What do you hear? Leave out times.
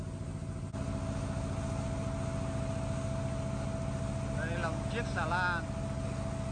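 Small wooden river boat's engine running steadily under way.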